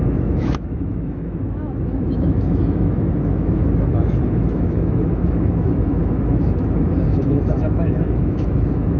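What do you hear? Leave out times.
Steady drone of an airliner cabin at cruise altitude: engine and airflow noise heard from a window seat beside the engine.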